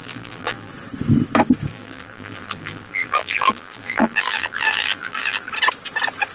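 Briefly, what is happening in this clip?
Scattered footsteps, knocks and clicks of people moving about a garage floor.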